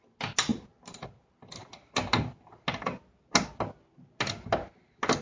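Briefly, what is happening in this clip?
Socket ratchet clicking in short, irregular bursts as it snugs up the brake caliper mount bolts on a snowmobile.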